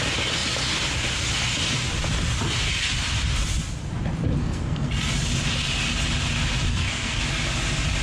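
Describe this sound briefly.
A broom sweeping wet leaves and storm debris across a muddy concrete floor.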